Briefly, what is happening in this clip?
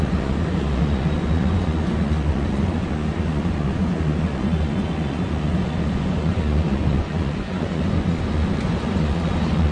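Steady street ambience of a wet city square: a constant low traffic rumble with a general wash of city noise and no distinct single event.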